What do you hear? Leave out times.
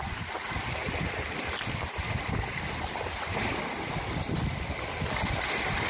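Wind buffeting the microphone in uneven gusts, with a few sharp clicks.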